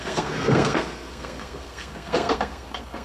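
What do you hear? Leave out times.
A few short knocks and rustles.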